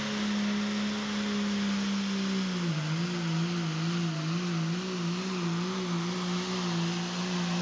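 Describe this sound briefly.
Hot farm pulling tractor's diesel engine running flat out under load, its pitch wavering.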